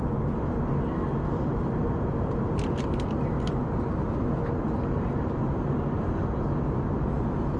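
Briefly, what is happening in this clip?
Steady cabin drone of an Airbus A321neo airliner in descent, heard inside the cabin by the wing: jet engine and airflow noise with a low hum. A few faint clicks and one short squeak sound over it.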